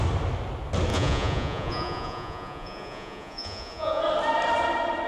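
A hit ball game ball thudding twice, about a second apart, echoing in a large gymnasium hall; players' voices call out near the end.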